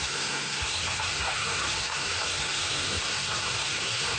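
Tap water running steadily into a glass bowl of water, splashing as an apple and limes are rubbed clean under the stream.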